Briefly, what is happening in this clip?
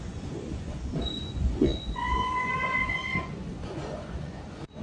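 DEMU passenger train running along the track, heard from inside a coach: a steady low rumble with irregular knocks from the wheels.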